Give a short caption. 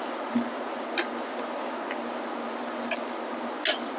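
Irregular sharp metallic clicks, about a dozen, of a 13 mm open-end wrench and an Allen key being fitted and turned on the mounting bolts and nuts of a Bafang M600 mid-drive motor as the bolts are tightened down.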